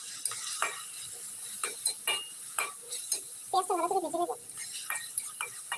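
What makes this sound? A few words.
frying onions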